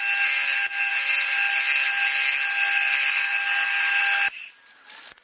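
Milling machine end mill cutting a brass motion plate, sped up eightfold so it comes out as a steady high-pitched whine. It cuts off suddenly about four seconds in, followed by a few faint clicks.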